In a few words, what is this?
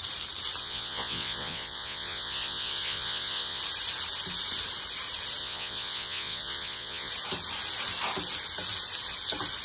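frying onions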